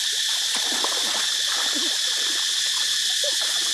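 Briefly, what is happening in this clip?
A dense chorus of frogs and insects calling, a steady high-pitched drone with short lower calls scattered through it.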